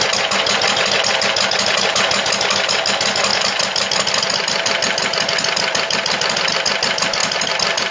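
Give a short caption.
A 1937 Lister D single-cylinder petrol stationary engine running steadily alongside other old stationary engines, giving a fast, even beat of exhaust firing strokes.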